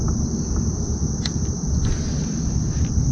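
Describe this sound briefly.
Insects, crickets by their steady high drone, singing continuously over a low, dense rumble.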